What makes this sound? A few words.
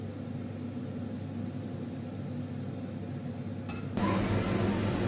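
pot lid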